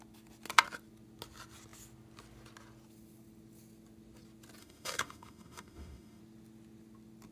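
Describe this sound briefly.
Scattered clicks and taps of small plastic containers being opened, handled and tipped, and of small add-in pieces dropping onto trays of slime, over a steady low hum.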